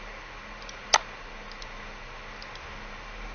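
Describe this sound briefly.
A few faint computer mouse clicks over near silence.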